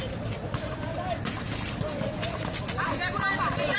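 Volleyball rally: several sharp slaps of hands and arms striking the ball, spaced roughly half a second to a second apart, with players calling out near the end.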